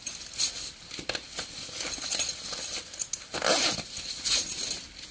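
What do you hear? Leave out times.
Scattered light clicks and rustles with quiet gaps between them, the sound of gear being handled.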